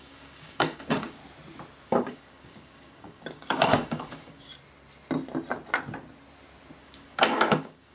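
Short scraping strokes of a hand tool on hardwood, coming one after another with pauses between them, the longest about three and a half seconds in and near the end.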